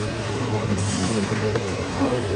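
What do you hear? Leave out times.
Double-stack intermodal freight train's well cars rolling past close by: a steady low rumble of steel wheels on the rails.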